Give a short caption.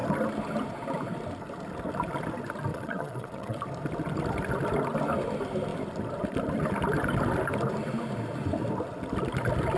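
Underwater sound of scuba breathing through a regulator.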